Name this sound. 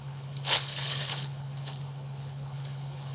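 plastic bag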